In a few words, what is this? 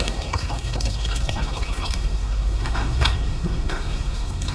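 water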